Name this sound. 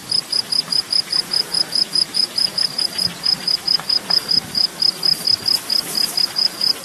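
cricket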